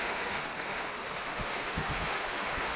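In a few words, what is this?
rain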